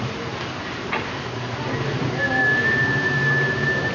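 A single sharp click about a second in, then a steady high whistle held for about two seconds, over a faint low hum.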